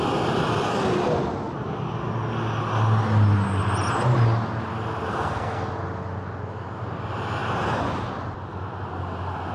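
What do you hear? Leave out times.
Highway traffic passing close by: cars, a truck and a minibus go past one after another, each swelling up and fading.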